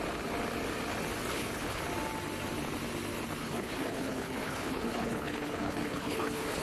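Steady rumble of a vehicle driving along a road: engine, tyre and wind noise blended together, with no distinct events.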